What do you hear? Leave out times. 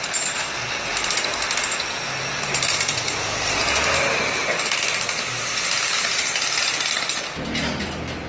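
Demolition hammer chipping at brick and concrete, hammering almost without a break.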